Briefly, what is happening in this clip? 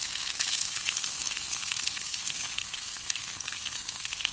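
Potatoes frying in a small pan over embers.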